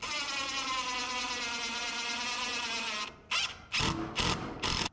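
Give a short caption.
Handheld power drill run in a series of trigger pulls.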